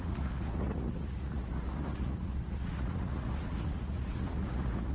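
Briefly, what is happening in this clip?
Strong wind buffeting the microphone of a camera carried by a skier on the move, a dense steady rumble. Faint scrapes and clicks of skate skis and poles on packed snow show through now and then.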